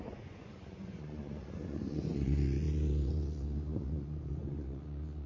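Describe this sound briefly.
Cars driving past on the road one at a time, each swelling up and fading away.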